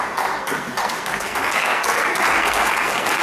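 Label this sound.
applause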